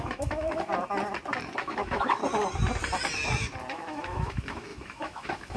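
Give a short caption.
A flock of chickens clucking as they feed, many short calls overlapping.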